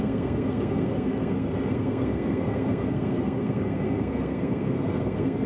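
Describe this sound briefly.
Steady in-flight cabin noise of a CRJ regional jet: the even rush of airflow and the rear-mounted turbofan engines, with a low hum and a faint high whine held constant.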